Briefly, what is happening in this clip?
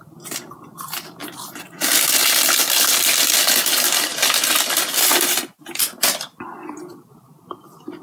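Close-up chewing of crispy chicken nuggets and fries.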